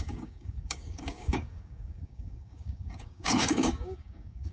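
A few light metallic clicks from a pump-action shotgun being handled, then one loud burst of noise lasting about half a second, about three and a half seconds in.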